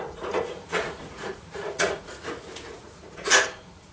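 Light metallic clicks and knocks, roughly one every half second, as small bolts are undone and handled against the sheet-metal casing of a Junkers Euroline gas boiler; the loudest knock comes near the end.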